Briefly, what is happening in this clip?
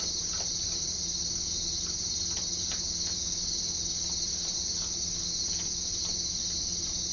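Steady high-pitched chorus of night insects, crickets, with faint scattered clicks and a low steady hum underneath.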